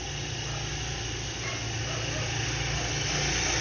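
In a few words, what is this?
engine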